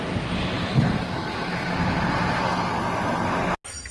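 Car engine running steadily with a low hum, heard from inside the car with the window down. It cuts off abruptly just before the end.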